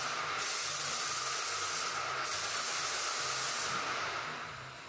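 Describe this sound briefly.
Airless paint sprayer's gun hissing as primer is sprayed onto new drywall, in long passes broken by short trigger releases.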